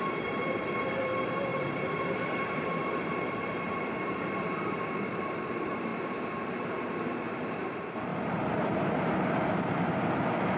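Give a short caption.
Electric trains in an underground station.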